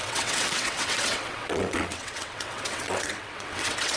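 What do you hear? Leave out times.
Metal T-handle Allen wrenches clinking against each other and knocking on the bench as they are pulled from their bags and laid out, a dozen or so irregular clinks and knocks, with plastic bag packaging crinkling between them.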